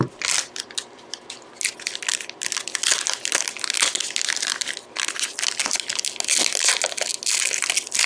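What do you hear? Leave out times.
Basketball trading-card pack wrappers being torn open and crumpled by hand: a long run of irregular crinkling and ripping.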